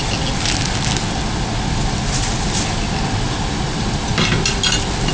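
Tissue paper crinkling in short bursts as it is scrunched and stuffed into a paper gift bag, heard over a steady low background rumble.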